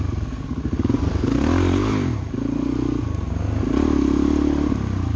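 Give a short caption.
Suzuki DR-Z400 dirt bike's single-cylinder four-stroke engine, revving up and down again and again while riding a rough dirt trail. Clatter and a few sharp knocks are heard over the engine.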